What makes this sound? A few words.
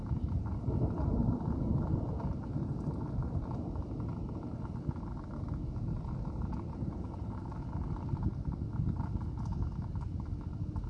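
rain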